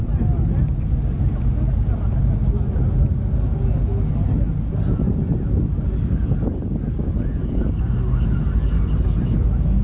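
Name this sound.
motorcycle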